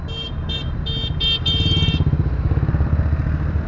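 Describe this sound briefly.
Steady engine and road rumble heard from inside a moving car.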